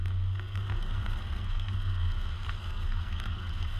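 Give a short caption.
Car driving on a rain-soaked road, heard from a camera mounted on the outside of the body beside a wheel: the tyres hiss through water and spray over a heavy, steady wind rumble on the microphone.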